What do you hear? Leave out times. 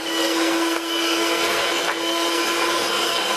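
Handheld electric mixer whipping cold 33% cream in a stainless steel saucepan: a steady motor whine whose pitch creeps slightly higher throughout. The cream is being beaten up to stiff peaks.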